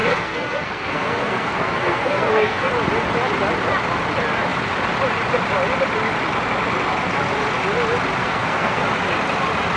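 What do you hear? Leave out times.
Several vintage tractor engines running as a line of old tractors drives slowly past on wet tarmac.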